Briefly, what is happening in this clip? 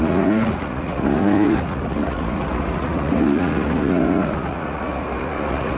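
Beta 300 two-stroke enduro motorcycle engine under hard riding, revving up and falling back again and again as the throttle is opened and shut.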